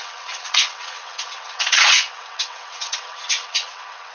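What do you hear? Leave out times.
Sharp metallic clicks and clinks of hand tools working on the engine, as the upper timing-chain cover of the 1.8 TFSI is being taken off. They come irregularly, in quick clusters with short pauses between.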